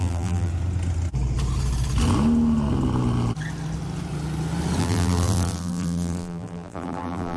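Sports car engines accelerating and revving in short clips cut together, each cut changing the sound abruptly: a Ferrari F40's V8 pulling away, an early Chevrolet Corvette's V8 revving up in a rising pitch, and a Ford GT's V8 driving off.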